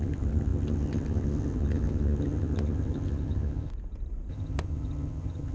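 Car driving, heard from inside the cabin: a steady low rumble of engine and road noise, with two faint sharp clicks about three and five seconds in.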